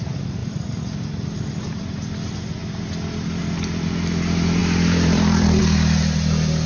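A motor vehicle's engine running, growing louder to a peak about five to six seconds in and then fading as it passes by.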